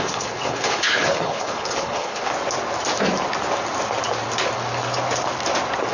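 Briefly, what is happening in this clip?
Steady rain falling, with many small drops ticking sharply.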